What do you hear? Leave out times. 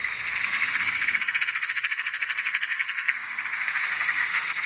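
A dense chorus of calling frogs, many voices overlapping in a fast, steady pulsing trill.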